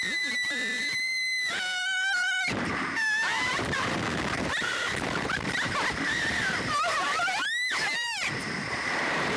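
Two young women screaming on a Slingshot reverse-bungee ride: long held high-pitched screams at first, then shorter yells and a rising-then-falling scream near the end, over a steady rushing noise of air past the ride-mounted microphone.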